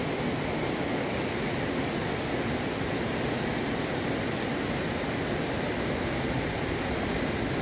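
River rapids rushing steadily over rock ledges: a constant, even sound of churning whitewater.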